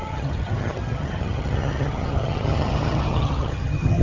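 Wind buffeting the microphone outdoors as a quiet, uneven low rumble.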